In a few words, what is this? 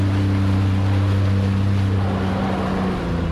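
jet ski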